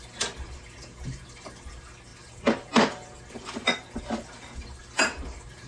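Half a dozen sharp clicks and knocks of candles and a metal-and-glass candle lantern being handled, the loudest about two and a half seconds in.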